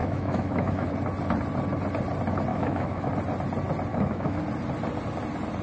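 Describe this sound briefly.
Komatsu PC200-7 excavator's six-cylinder turbodiesel engine running steadily.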